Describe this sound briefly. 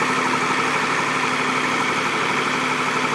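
Massey Ferguson 240 tractor's three-cylinder diesel engine running hard under load while pulling a heavily loaded trailer.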